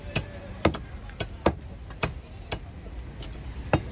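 Butcher's cleaver chopping goat meat on a wooden tree-trunk chopping block: a run of sharp chops, about two a second, with a short pause before a last chop near the end.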